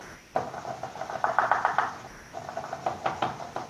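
Felt-tip marker scratching on paper in quick short strokes, several a second, coming in spurts: trees being scribbled into a drawing.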